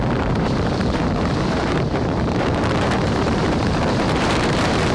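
Steady wind noise buffeting the microphone, over a rush of water.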